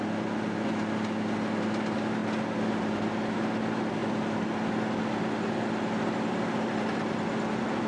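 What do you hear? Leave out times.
Diesel engine of a Timberjack 450C cable skidder running steadily as the machine travels, heard from inside the cab.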